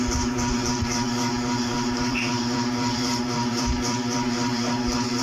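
A steady motor hum holding one even pitch, with a few faint soft thumps.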